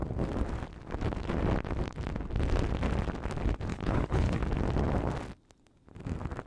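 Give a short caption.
Feather-tipped ear pick rubbed and scratched against a binaural microphone's ear, very close.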